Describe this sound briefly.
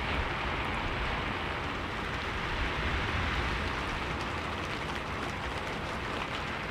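Steady rain falling.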